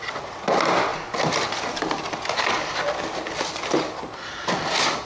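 Clear plastic clamshell packaging and paper being handled, giving irregular crackles and rustles, with a sharper crack about half a second in.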